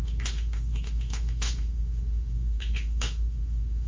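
Small sharp clicks and taps from handling a small perfume sample bottle, its cap and spray nozzle, coming in quick clusters in the first two seconds and again around three seconds in, over a steady low hum.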